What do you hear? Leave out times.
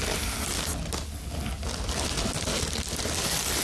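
Clear plastic packaging crinkling and rustling as clothing is lifted out of a cardboard box.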